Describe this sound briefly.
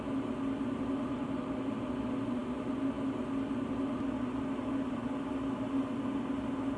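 Lampworking bench torch burning with a steady, unchanging drone and hiss.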